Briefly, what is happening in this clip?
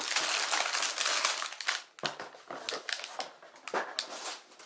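Clear plastic bags full of small building bricks crinkling and rustling as they are handled and set down one after another.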